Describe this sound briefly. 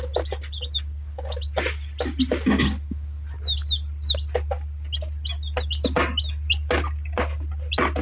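Newly hatched chicks peeping softly while they and their hen peck grain off a plastic lid, with beaks tapping sharply and irregularly on the plastic. A steady low hum runs underneath.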